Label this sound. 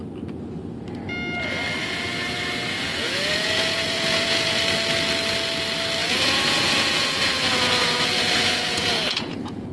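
electric drill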